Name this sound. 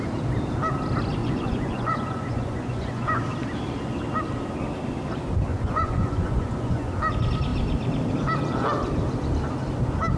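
goose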